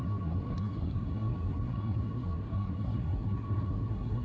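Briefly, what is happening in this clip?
Boeing 737 MAX 8's CFM LEAP-1B engines at takeoff thrust, heard from inside the cabin: a steady deep rumble with a steady high whine.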